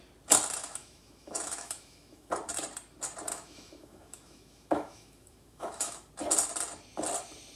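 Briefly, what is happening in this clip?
Metal spoon stirring a thick, stiff peanut-butter-powder dough in a stainless steel bowl.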